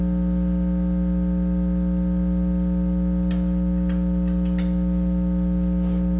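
Steady electrical hum made of several fixed tones, unchanging throughout, with a few faint clicks about halfway through.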